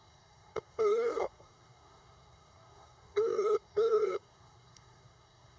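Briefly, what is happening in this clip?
Telephone ringing in the British double-ring pattern.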